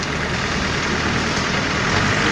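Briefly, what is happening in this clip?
Wheel loader's engine running while dark sand pours from its tipped bucket into a dump truck's bed, a steady hiss.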